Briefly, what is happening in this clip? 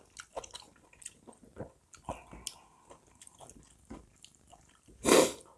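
Close-up eating of spicy intestine stew with noodles and rice.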